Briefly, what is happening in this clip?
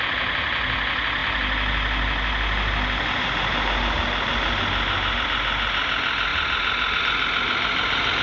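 Radio-controlled MAN tipper truck driving slowly with a steady truck-engine sound.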